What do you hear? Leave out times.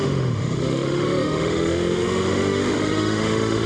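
Honda Revo Absolute's single-cylinder four-stroke engine running through a Tsukigi aftermarket exhaust as the motorcycle rides along.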